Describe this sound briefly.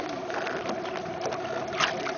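Boat motor running with a steady droning hum.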